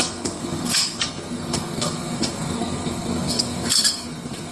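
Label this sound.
ratchet wrench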